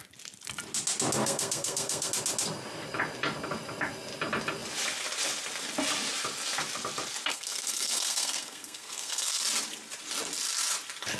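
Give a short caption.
Kitchen scissors snipping smoked pork belly in a run of irregular sharp clicks.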